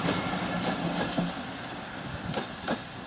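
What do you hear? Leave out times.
Bangladesh Railway intercity passenger coaches rolling past on steel rails, with a few sharp wheel clacks over the rail joints. The rumble fades as the tail of the train moves away.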